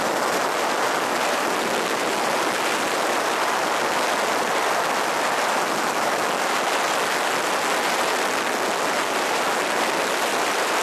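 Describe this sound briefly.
Wind noise from the airflow over a wingsuit pilot's body-mounted camera in full flight: a loud, steady, unbroken rush.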